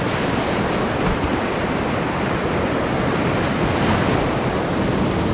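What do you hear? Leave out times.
Whitewater rapid rushing steadily and loudly around a kayak, heard from the boat itself, with splashing as the bow punches through waves.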